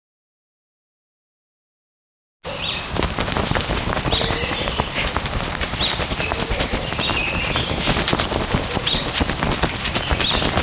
Friend fanning himself with his shirt: Flapping, fanning, wind, clothes flapping and male sigh. Recorded with a zoom H6 recorder/ microphone on stereo. Recorded in South Africa Centurion Southdowns estate. This was recorded for my college sound assignment. Many of my sounds involve nature.